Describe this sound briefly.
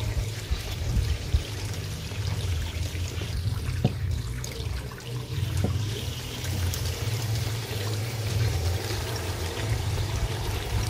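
Water trickling and pouring steadily into a garden fish pond, over a low, uneven rumble.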